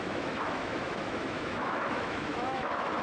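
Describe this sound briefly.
Steady rush of running water.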